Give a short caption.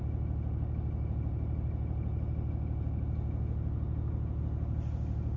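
Steady low mechanical hum that does not change, with a few faint clicks.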